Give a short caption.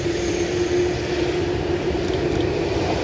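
Boeing 787-8 Dreamliner's twin General Electric GEnx-1B turbofans holding a steady whine.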